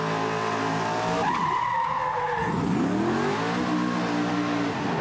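A drill-team racing vehicle's engine running at high revs, then its tires squealing for about a second from about one and a half seconds in, followed by the engine revving up and down again.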